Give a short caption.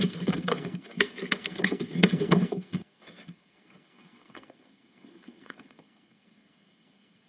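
Homebuilt apple grinder grinding apples, a steady low drone with many irregular cracks and knocks of apple pieces being crushed.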